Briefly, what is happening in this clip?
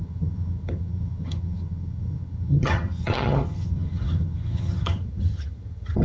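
Scattered knocks and clicks of crossbow parts and hardware being handled and fitted on a tabletop: the forearm grip, lock nuts and screws, and the bow being turned over. There are about ten of them at irregular intervals, over a steady low hum.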